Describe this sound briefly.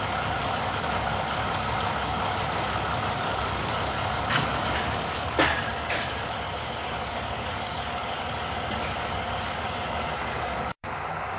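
Diesel engines of heavy crawler machines (Caterpillar 583 sidebooms and a crawler dozer) running steadily at close range, with a steady whine over the engine noise.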